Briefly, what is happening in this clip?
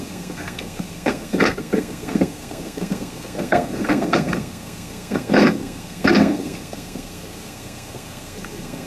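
Irregular metal clanks and knocks from cargo rail and roller assemblies being handled and set into place on a helicopter cabin floor.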